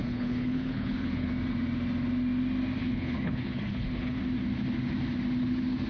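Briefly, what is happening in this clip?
Heavy rain on a moving car, heard from inside the cabin over a steady low drone from the car.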